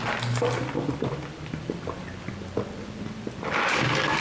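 Drinking soda through a straw from a paper fountain cup: faint, scattered small mouth and swallowing clicks. Near the end comes a louder rustle and a sharp knock as the cup is moved and set down.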